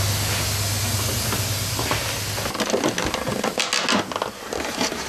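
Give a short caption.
Trim being fastened along a backsplash with a pneumatic brad nailer.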